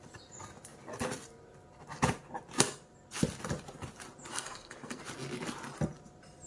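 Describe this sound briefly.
A small cardboard shipping box being handled and its flaps pulled open over a plastic bag, with rustling and several sharp knocks and taps.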